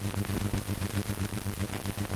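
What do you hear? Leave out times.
Steady hiss and low mains-like hum of an old newsreel film soundtrack, with scattered clicks and crackles; no other sound stands out.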